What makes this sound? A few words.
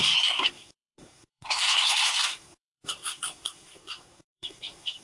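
paintbrush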